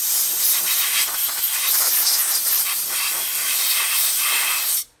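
Compressed-air blow gun with a copper nozzle tube hissing steadily as it blows filings off a freshly filed aluminum butt plate. The hiss cuts off abruptly about five seconds in.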